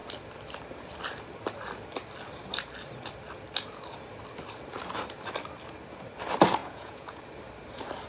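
A person chewing apple pie pastry bites close to the microphone: faint, scattered crunches and mouth clicks, with one louder crunch about six and a half seconds in.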